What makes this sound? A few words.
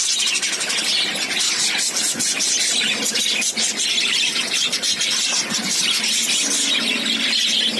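budgerigar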